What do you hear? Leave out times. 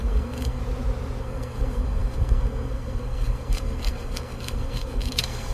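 A swarm of honey bees buzzing thickly around the microphone: a steady hum with individual bees flying past.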